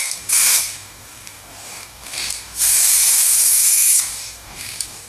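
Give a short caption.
Spray.Bike Frame Builders metal primer aerosol can hissing in a series of sprays. Two short puffs come first.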